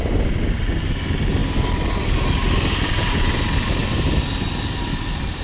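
Steady low rumble of a moving vehicle, engine and tyres on the road. A hiss swells about two and a half seconds in and then eases.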